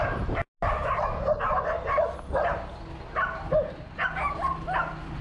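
A dog barking and yipping repeatedly in short, high barks. The audio drops out completely for a moment just under half a second in.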